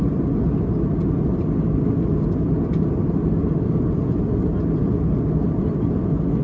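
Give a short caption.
Airbus A321LR cabin noise in cruise: a steady low noise of airflow and engines, heard from inside the cabin by a window seat.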